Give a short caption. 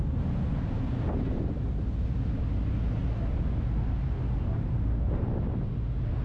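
Whale-watching boat underway: its engines make a steady low drone, while wind buffets the microphone and water rushes past.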